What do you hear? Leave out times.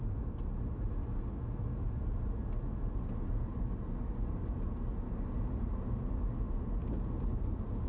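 Steady road and engine noise inside a moving car's cabin at cruising speed, a constant low rumble.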